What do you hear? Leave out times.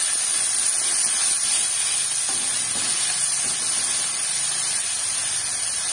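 Chopped shallots, garlic, chili and spring onion sizzling steadily in oil in an aluminium wok, with a metal spoon clinking against the pan now and then.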